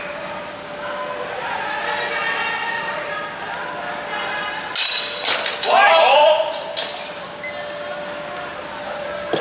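Steel training longswords clashing in a fencing bout: a sharp ringing clang about four and a half seconds in, followed by about a second of louder clatter, and a shorter knock near the end, over murmuring voices.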